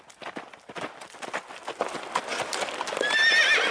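Horse's hooves clip-clopping, getting louder as a horse-drawn wagon approaches, with a horse whinnying near the end.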